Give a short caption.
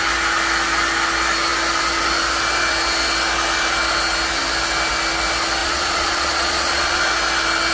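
Handheld electric hair dryer blowing steadily with a constant hum, drying freshly applied patina paint on small craft pieces.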